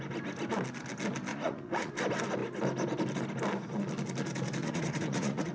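Vinyl record scratched back and forth by hand on a turntable: a run of quick, irregular scratches over a steady low tone.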